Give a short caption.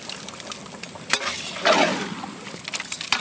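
Water being poured into a large cooking pot, in several separate pours that splash and slosh.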